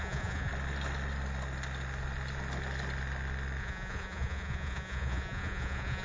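Compact tractor's engine running steadily as it pulls a rear-mounted rototiller through garden soil, with one brief knock about half a second in.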